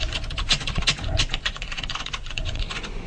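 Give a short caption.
Typing on a computer keyboard: fast, uneven keystroke clicks with a few brief pauses, as a label and a sentence are typed in.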